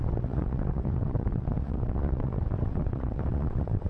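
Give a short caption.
Steady wind rush buffeting the microphone over a Royal Enfield motorcycle's engine and exhaust while riding at road speed.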